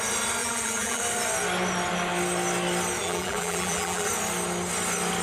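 Loaded covered hopper cars of a potash freight train rolling past: a steady rumble of steel wheels on rail with thin, steady squealing tones from the wheels.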